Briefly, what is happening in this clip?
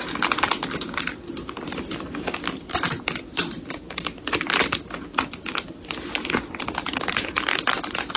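Fingers tapping on sticker sheets and crinkling them: many soft, irregular taps and light crinkles.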